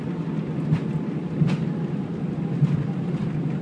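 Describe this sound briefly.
Airbus A320 jet on its landing rollout, heard inside the cabin: a steady deep rumble that eases slowly as it decelerates. A faint whine falls slowly in pitch, and there are a few short knocks.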